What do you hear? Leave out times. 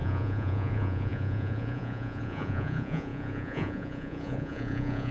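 Kubota LX2610 compact tractor's three-cylinder diesel engine running while the front loader works.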